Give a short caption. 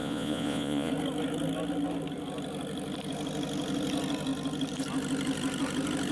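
Ford hot rod's V8 engine idling loudly through its exhaust, its note rising briefly a few times.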